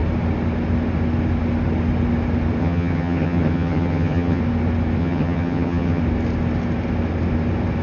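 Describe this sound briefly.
Steady cabin noise of a Boeing 737-800 in flight, heard from a window seat over the wing: its CFM56-7B turbofans and the airflow make an even drone with a steady low hum.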